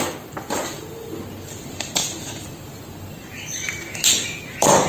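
A few short, faint clicks and taps spread through the pause, the two loudest near the end, with a faint brief high tone just before them.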